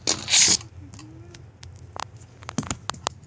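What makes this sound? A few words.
spinning top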